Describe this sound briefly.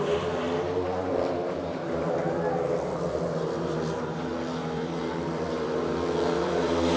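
Speedway motorcycles racing, their single-cylinder engines running hard together.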